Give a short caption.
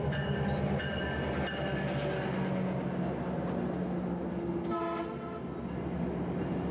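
Metrolink commuter train led by an MPI MP36 diesel locomotive pulling into the platform, its engine drone growing louder as it nears and passes.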